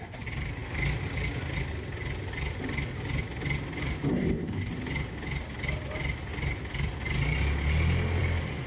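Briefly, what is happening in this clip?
Diesel engine of a pick-and-carry mobile crane running under load as it lifts and swings a machine.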